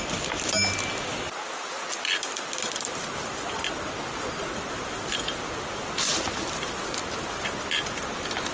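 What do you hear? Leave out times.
Leafy branches and bamboo rustling as a long-handled pole sickle is worked among them to hook and cut young spring tree shoots.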